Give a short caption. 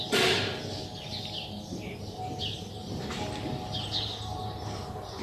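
Small birds chirping in short, repeated calls over a faint steady hum.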